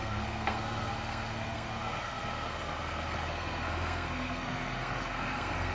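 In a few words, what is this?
backhoe loader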